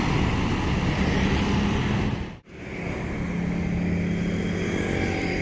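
Street traffic on a busy road: motorcycle and bus engines running past, a steady traffic rumble with an engine hum. The sound drops out for a moment near the middle, then the traffic noise resumes.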